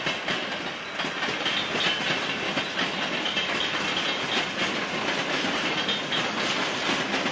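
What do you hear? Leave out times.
NS Koploper (ICM) electric intercity train rolling over pointwork, its wheels clicking over rail joints and switches.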